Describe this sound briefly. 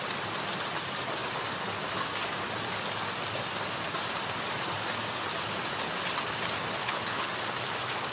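Gentle rain ambience track.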